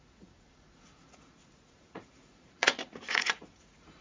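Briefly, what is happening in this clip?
Handling noise from a small tube and small parts on a workbench.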